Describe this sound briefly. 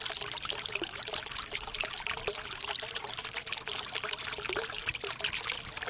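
Water pouring and trickling steadily over a small homemade rock-style waterfall fountain.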